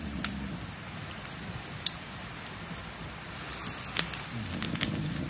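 Small campfire crackling, with a handful of sharp pops scattered through, the loudest about two seconds in. A faint low rumble swells near the start and again about five seconds in.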